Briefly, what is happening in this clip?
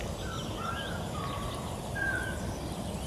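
Outdoor birdsong, with small chirps throughout.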